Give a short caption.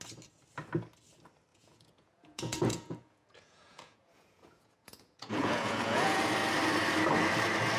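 A spatula scraping and knocking against the sides of a stainless steel mixing bowl in short strokes.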